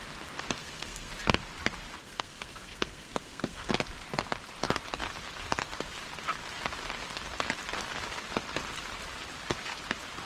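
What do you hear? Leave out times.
Steady rain falling, with frequent sharp drops striking close by.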